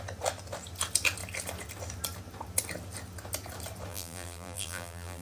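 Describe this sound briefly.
Crisp crunching of raw green mango being bitten and chewed with the mouth close to the microphone.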